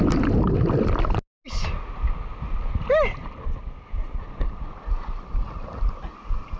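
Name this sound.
water splashing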